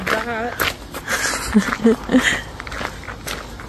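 Footsteps of people hiking a dry, brushy hillside trail, heard as scattered irregular steps, with a drawn-out wavering 'ooh' from a woman at the start and a few short vocal sounds around the middle.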